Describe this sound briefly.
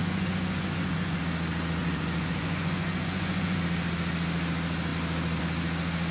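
Large sawmill band saw running with a steady low drone and an even hiss as its blade cuts lengthwise through a dry tamarind log.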